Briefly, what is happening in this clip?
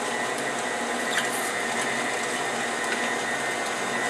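Electric stand mixer with a meat grinder attachment running while grinding raw meat.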